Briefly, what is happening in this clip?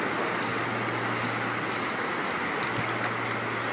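Shallow water rippling and lapping gently over a sandy shore: a steady wash of water noise, with a faint low hum underneath.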